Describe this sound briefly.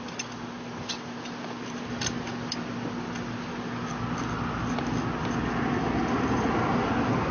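A few light metallic clicks of a wrench shifting on the rocker-arm adjuster lock nut of a GY6 engine's exposed valve train, over a steady low hum.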